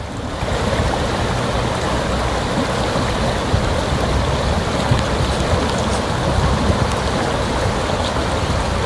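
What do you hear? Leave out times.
Muddy river in spate rushing steadily over stones and brush, the sound of floodwater after heavy rain.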